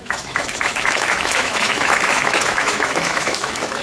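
An audience applauding. Scattered claps begin a moment in, swell into a full round, and thin out near the end.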